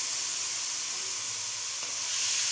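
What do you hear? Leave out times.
Raw chicken cubes sizzling in hot oil and garlic paste in a pan.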